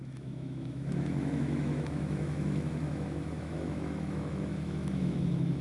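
AutoGyro MTO Sport gyroplane's Rotax flat-four engine and pusher propeller running steadily at taxi power; the engine gets louder about a second in and then holds its note.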